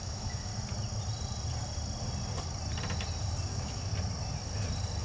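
Steady high-pitched insect chorus over a low rumble, with a few faint knocks about halfway through.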